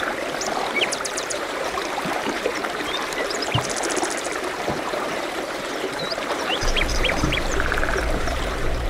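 Steady rush of running water, like a stream, with a few short trilling animal calls and high chirps over it. A low steady hum comes in about six and a half seconds in.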